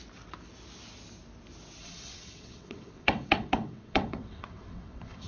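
Loose coloured sand hissing softly as it slides off a tilted sand-painting card, then a quick run of about five sharp taps as the card is knocked to shake off the excess.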